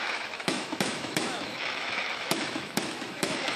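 Aerial fireworks bursting: a run of sharp bangs, several about half a second apart, over continuous crackling.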